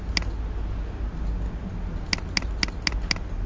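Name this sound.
computer mouse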